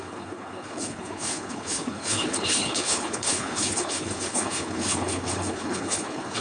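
Felt-tip marker scratching across paper in repeated short back-and-forth colouring strokes, over a steady low hum.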